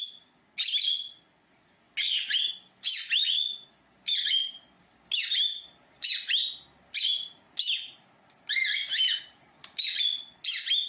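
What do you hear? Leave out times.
Lovebird calling loudly over and over.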